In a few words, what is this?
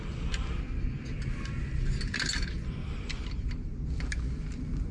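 clothes hangers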